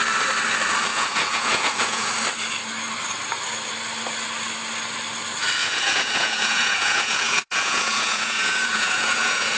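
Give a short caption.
Bandsaw running and cutting a wooden spoon blank: a continuous saw whine with a steady motor hum.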